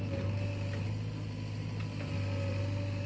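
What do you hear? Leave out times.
JCB 3DX Eco Xpert backhoe loader's 49 hp diesel engine running steadily while the backhoe digs, with a few short knocks from the digging.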